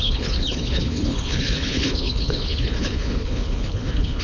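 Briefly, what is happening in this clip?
Small birds chirping and calling now and then over a steady low background rumble.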